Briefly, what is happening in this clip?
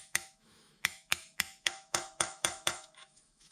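Hammer tapping a brass drift rod to drive the knee lock plunger into its hole in the cast-iron knee of a Bridgeport milling machine.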